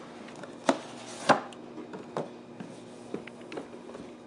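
Cardboard product box being handled and set down on a stone countertop: two sharp knocks about a second in, the second one louder, then a few lighter taps.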